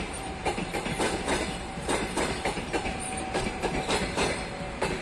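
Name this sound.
passenger train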